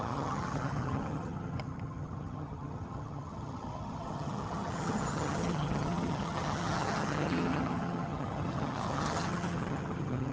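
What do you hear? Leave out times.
Several cars climbing a mountain road one after another, their engines swelling as each comes past and fading away.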